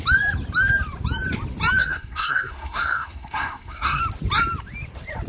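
A newborn puppy crying in a steady series of short, high whimpers that rise and fall in pitch, about two a second.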